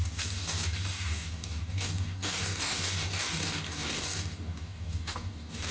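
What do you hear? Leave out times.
Plastic bags crinkling and rustling as raw chicken is pulled out of them and handled into a steel pot, in irregular crackling bursts over a steady low hum.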